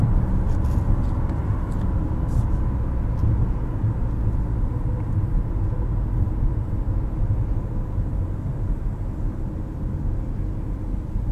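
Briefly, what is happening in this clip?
Inside the cabin, a 2022 Infiniti QX55's 2.0-litre variable-compression turbocharged four-cylinder pulls away under acceleration.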